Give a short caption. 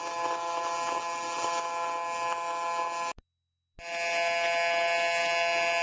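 AC TIG welding arc on aluminum from a Miller Dynasty inverter welder, buzzing steadily at a fixed pitch.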